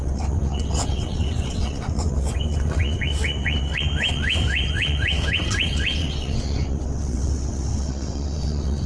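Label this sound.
bird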